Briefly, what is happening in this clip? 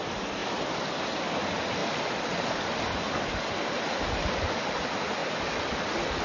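Mountain stream running over rocks in small rapids, a steady rush of water.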